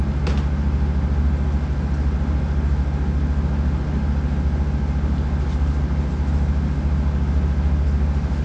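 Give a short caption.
Steady low mechanical hum of a running machine, unchanging throughout, with a couple of faint clicks.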